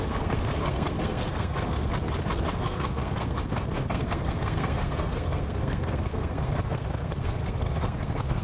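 Landini Bufalo vintage tractor's single-cylinder hot-bulb engine running under way, with a steady, even beat of sharp knocks.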